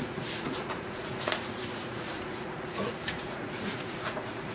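Corrugated cardboard record mailer box being handled and opened: scattered scrapes and taps of cardboard, a few in all, over a faint steady hum.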